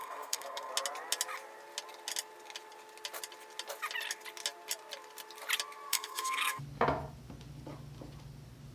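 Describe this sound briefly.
Small plastic parts and a cable being handled by hand: scattered clicks and taps.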